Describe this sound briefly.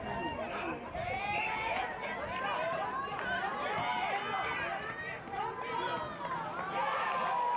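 Many voices of players and courtside spectators calling and shouting over one another, steady throughout, with running footsteps on the hard court.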